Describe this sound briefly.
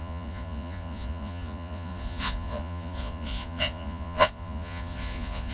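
Rustling of wrapping and a few sharp clicks and taps as a crystal specimen is unwrapped and handled.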